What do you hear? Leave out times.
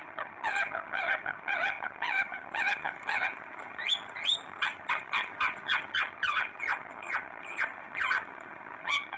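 Young yellow parakeets in a cage calling.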